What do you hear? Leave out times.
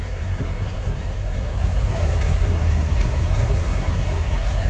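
Fire engine idling with a steady low rumble.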